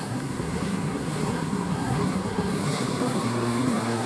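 Diesel engine of a heavily loaded 12-wheel Tata truck running at low speed as it crawls over a rutted dirt road, a steady low drone that grows a little stronger in the second half.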